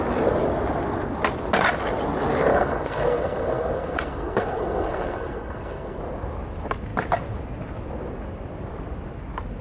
A skater is doing his stuff and a biker pass nearby.